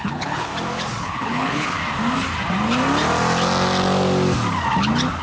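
A car doing a burnout or donuts: the engine revs up again and again in short bursts and holds high in the middle, while the tyres squeal and skid.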